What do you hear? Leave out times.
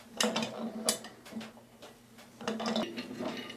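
Scattered metallic clicks and clinks of pliers and hands working the threaded shank loose from the stainless steel air cylinder of a Kinetic Water Ram drain cleaner.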